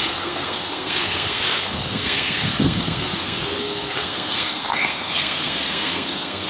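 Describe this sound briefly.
Steady hiss of water jetting up from a garden hose, broken by repeated short splashes as a dog snaps and bites at the spray.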